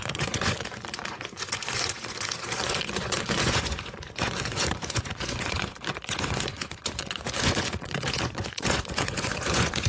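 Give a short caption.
Thin plastic packaging bag crinkling and rustling as it is handled right against the microphone.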